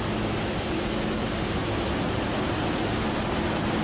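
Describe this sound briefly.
Steady rush of water pouring over a partly frozen waterfall, half open and half iced over.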